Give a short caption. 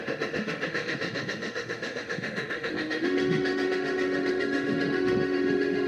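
A train running along the track with a rhythmic clatter.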